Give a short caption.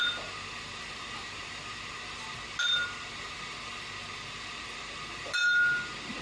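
Kitchen crockery being handled: a ceramic mug and a stainless-steel jug clinking against each other and the counter.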